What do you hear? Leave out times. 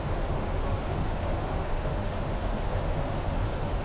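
Steady hiss and background noise of a gain-boosted 1951 field tape recording, with no singing or speech.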